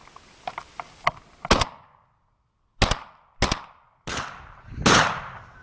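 Six shotgun shots in quick succession, roughly a second apart, the later ones trailing off in a long echo.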